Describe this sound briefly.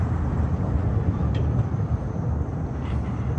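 Steady low outdoor rumble of traffic on the busy road alongside, mixed with wind, with a few faint light ticks.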